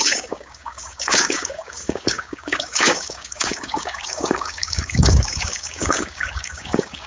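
Shallow creek water trickling over gravel and stones, with scattered sharp splashes and ticks and a brief low rumble about four and a half seconds in.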